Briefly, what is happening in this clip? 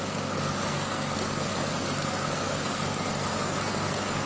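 Diesel engines running steadily in a ship's engine room: a constant drone with a steady hum.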